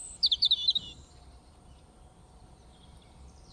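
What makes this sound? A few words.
bird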